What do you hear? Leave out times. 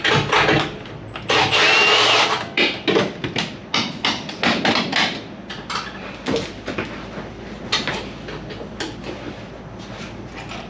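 Hand tools and metal parts clicking, knocking and clanking while a titanium exhaust is unbolted from its V-band clamps and rubber hangers under a car: irregular sharp knocks throughout.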